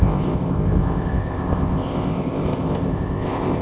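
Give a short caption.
Steady rush of airflow buffeting the camera microphone of a paraglider pilot in flight.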